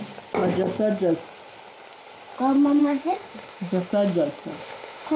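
Boneless beef pieces sizzling in an aluminium pot as a wooden spoon stirs them, with a low frying hiss throughout. A person's voice comes in four short stretches over it and is the loudest sound.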